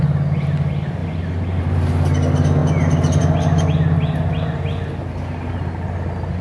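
A songbird singing a short phrase of about five quick down-slurred notes, over a steady low hum.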